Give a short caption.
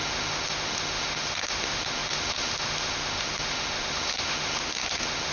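Irregular light clicks and taps as a kitten bats at and bites a coiled spring toy.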